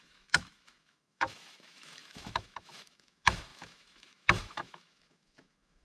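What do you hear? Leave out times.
Dry wood being chopped with a blade.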